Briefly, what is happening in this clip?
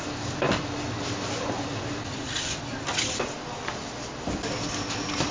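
Bakery kitchen work: scattered knocks and clinks of pans and utensils over a steady machine hum.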